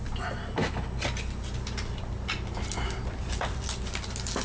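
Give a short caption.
Baseball trading cards being handled and sorted: small light clicks and slides of card stock.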